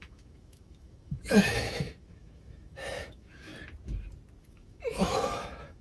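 A man breathing hard while doing push-ups: two loud, forceful exhales about three and a half seconds apart, with quieter breaths between.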